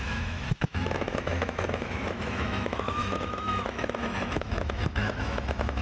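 A fireworks display: dense, rapid crackling and popping from aerial shells and spark fountains over a continuous deep rumble of bursts. There is a brief break about half a second in.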